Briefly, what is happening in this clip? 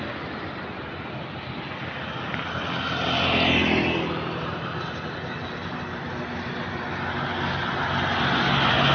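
Road traffic passing on a highway: cars and a motor scooter drive by one after another, each swelling and fading with engine and tyre noise.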